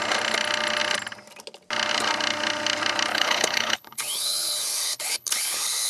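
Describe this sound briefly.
Pillar drill boring through an acetal plate.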